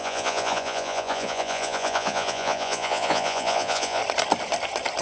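Coil whisk beating egg yolk in a stainless steel bowl: a fast, even clicking of the wire against the metal, several strokes a second. This is the hand whisking that emulsifies the oil into a mayonnaise.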